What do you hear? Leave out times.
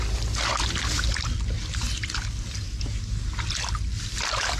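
Hands splashing and sloshing in shallow muddy water while groping through the mud for fish, in irregular bursts.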